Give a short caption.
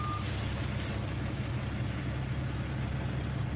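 Dump truck's diesel engine running steadily while gravel pours off the raised bed with a rushing hiss.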